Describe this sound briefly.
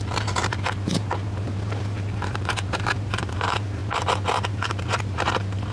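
A small hand tool scraping and cutting at the wooden servo opening in a model glider's fuselage, widening the hole for the elevator servo.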